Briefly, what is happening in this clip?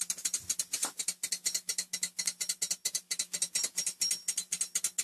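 Brass fusee clock movement running without its pendulum.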